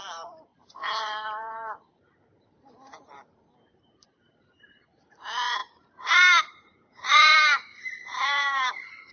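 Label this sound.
crow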